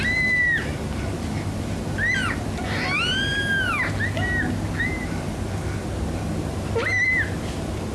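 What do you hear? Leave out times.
Newborn kittens mewing: a dozen or more short, high, thin cries, each rising and falling in pitch, scattered through and sometimes overlapping.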